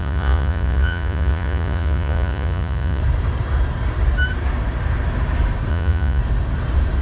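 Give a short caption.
Freight cars of a manifest train rolling past at track side: covered hoppers and tank cars, a steady heavy rumble of wheels on rail.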